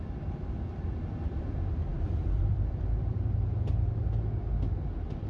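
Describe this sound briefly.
Interior of a moving Scania GN 16 articulated city bus: a steady low drivetrain rumble and road noise.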